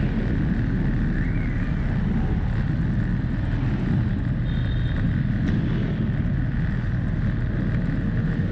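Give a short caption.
Motorbike riding through city traffic: a steady engine and road noise.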